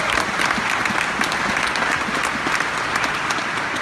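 Theatre audience applauding: a dense, steady clapping from the crowd with some single claps standing out sharply.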